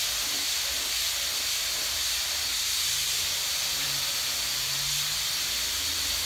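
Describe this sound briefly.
Gravity-feed paint spray gun spraying red basecoat with compressed air.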